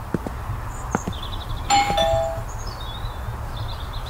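Two-note doorbell chime, a ding-dong falling in pitch, about two seconds in, ringing briefly. A couple of soft taps come before it.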